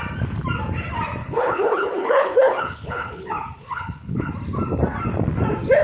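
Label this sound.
dog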